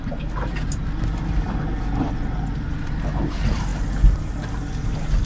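Steady low rumble of a small boat out on the water, with a sharp knock at the very start and another about four seconds in.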